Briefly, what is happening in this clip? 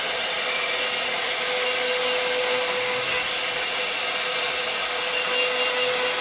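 Cosen L623AX 4-axis CNC woodworking machine's spindles running at speed, milling and drilling a wooden table leg.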